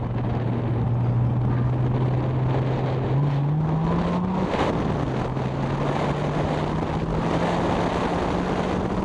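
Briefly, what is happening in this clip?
A vehicle's engine pulling along the road, with wind and road noise.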